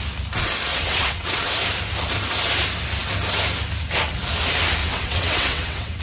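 Leaf rake dragged through dry fallen leaves on a lawn, in repeated raking strokes of rustling and scraping, about one to two a second.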